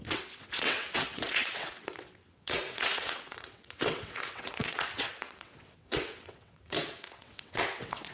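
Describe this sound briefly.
Thick foam-bead slime being squeezed, pressed and stretched by hand, crackling and popping in repeated bursts.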